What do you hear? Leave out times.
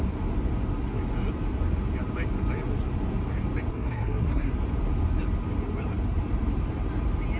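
Steady road noise inside a moving car's cabin: tyres on the pavement and the engine running, heard as a low, even rumble.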